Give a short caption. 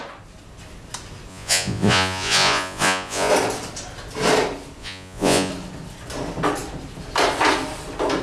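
A metal equipment rack frame being tilted and walked across the floor: a series of irregular knocks, clanks and scrapes.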